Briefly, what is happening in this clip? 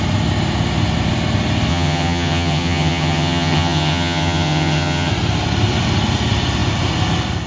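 New Holland T9.700 SmartTrax tracked tractor's diesel engine running steadily as it pulls a loaded grain cart along the road.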